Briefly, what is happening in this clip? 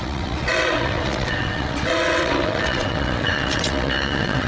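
Commuter train rolling past with a steady rumble of wheels on rail and high wheel squeal that rises in pitch.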